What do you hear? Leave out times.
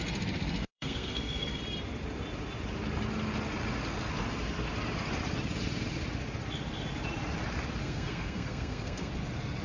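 Heavy road-junction traffic: cars, buses, auto-rickshaws and motorbikes passing with their engines running, and a few short horn toots. People's voices can be heard in the background.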